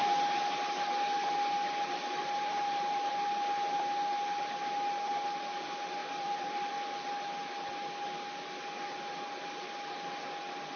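Steady hiss with one held tone through it, growing slowly quieter: the noise of a video-call audio link that has frozen and dropped the speaker's voice.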